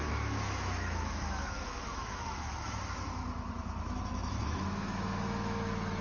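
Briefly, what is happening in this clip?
Wood-Mizer LT40 portable band sawmill running, its power unit humming steadily.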